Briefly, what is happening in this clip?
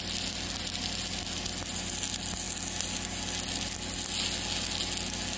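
Stick-welding arc of a 1/8-inch ESAB 7018 electrode at about 124 amps, crackling steadily as the bead is run. An engine-driven welder hums underneath.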